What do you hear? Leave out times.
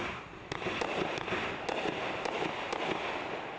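A 26-shot Molten Lava consumer fireworks cake firing: a rapid, uneven series of sharp launch thumps and aerial bursts, each trailed by crackling.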